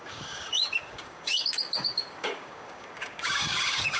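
Birds chirping in short bursts of gliding notes, the loudest run about one and a half seconds in, then a rasping rustle that lasts about a second.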